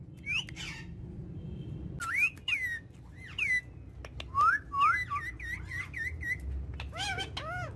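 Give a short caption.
Alexandrine parakeets calling: quick runs of short, rising whistled chirps, often four or five in a row, in bursts throughout, mixed with sharp harsh squawks.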